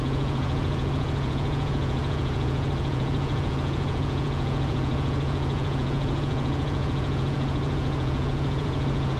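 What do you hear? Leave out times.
Robinson R44 helicopter in cruise flight, heard from inside the cabin: a steady drone of engine and rotors with a strong low hum that does not change.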